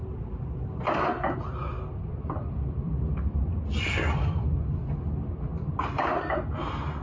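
A 400 lb axle (thick-bar) deadlift set down twice, the weight plates hitting the floor with a clank and brief rattle about a second in and again about six seconds in. Between the two, a sharp, forceful exhale as the lift is locked out.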